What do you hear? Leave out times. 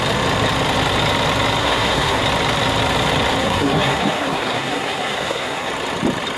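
Scania R490 tractor unit's 13-litre straight-six diesel idling steadily.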